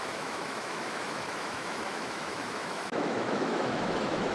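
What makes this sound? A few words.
river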